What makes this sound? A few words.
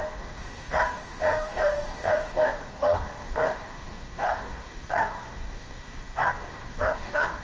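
dog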